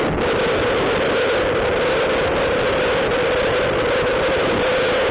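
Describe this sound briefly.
Suzuki Burgman scooter running steadily at road speed, its engine hum mixed with a continuous rush of wind over the microphone.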